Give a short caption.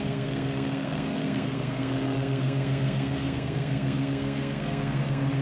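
Zero-turn riding mower engine running hard while mulching thick, tall weeds.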